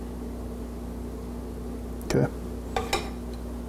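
A metal serving spoon clinking lightly against a ceramic bowl, two short clinks about three seconds in, over a steady low hum.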